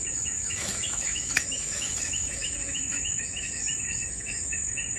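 Insects chirring steadily: a continuous high drone with a pulsed chirp repeating about four times a second. A couple of faint clicks come in about one and one-and-a-half seconds in.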